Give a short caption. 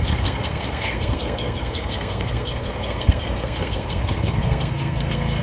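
Large-scale garden railway trains running past: a steady low rolling rumble of the model trains on the track, with a fast, even high ticking.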